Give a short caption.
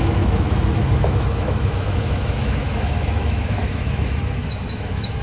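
SM42 diesel-electric locomotive hauling a double-deck passenger train.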